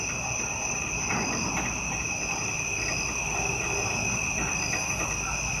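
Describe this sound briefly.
Crickets and other night insects calling together, faint: steady high trills, with one call that pulses on and off over them.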